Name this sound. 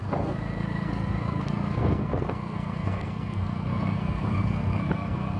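motorcycle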